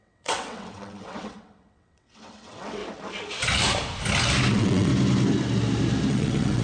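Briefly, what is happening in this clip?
1948 Cadillac 346 flathead V8 being started: several short cranking attempts.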